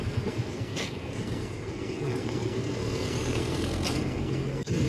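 Motorcycle tricycle's small engine running steadily while riding along a street, with two brief sharp clicks from the ride.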